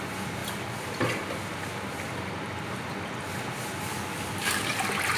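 Pot of fried lobia masala with water just added, bubbling and hissing steadily. There is a single knock about half a second in, and a brief splashy burst near the end.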